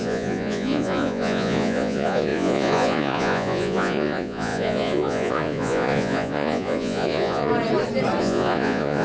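A classroom of students all talking to one another at once, an unintelligible babble of many overlapping voices.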